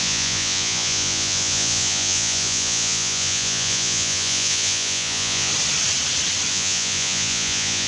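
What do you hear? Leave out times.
Heavy rain falling steadily, a loud even hiss.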